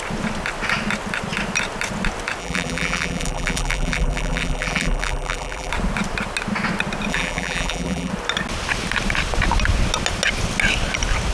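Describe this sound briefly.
Metal spoon stirring a thick, creamy salad dressing in a small glass dish: a steady run of small clicks.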